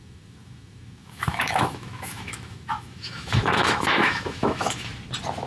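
Pages of a hardcover picture book being handled and turned: a string of soft, irregular paper rustles and crinkles starting about one and a half seconds in, loudest around the middle.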